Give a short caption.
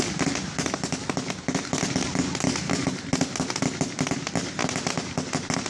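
Fireworks going off in rapid succession.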